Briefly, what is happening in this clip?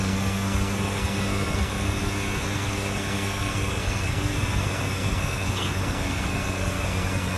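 Triumph Street Triple's three-cylinder engine heard from the saddle over wind and road noise.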